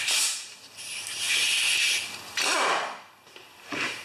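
Blue disposable nitrile gloves being pulled on: several short rubbery rustles and snaps, with a longer hissing rustle in the middle.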